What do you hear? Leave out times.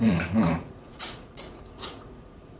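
Close-up eating sounds of a person sucking boiled crawfish.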